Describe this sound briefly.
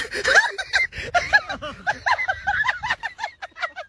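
A person laughing hard.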